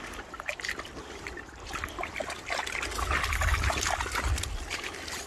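Shallow river water splashing and trickling as a small sea trout thrashes at the edge. The splashes come thicker and louder from about halfway.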